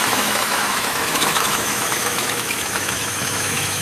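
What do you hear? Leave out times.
Model train running on the track: the HO-scale TYCO Mantua 0-4-0 switcher's small electric motor whines as it pushes a short train of cars. The steady rolling hiss of wheels on rail sits under the whine, which wavers in pitch as the speed changes.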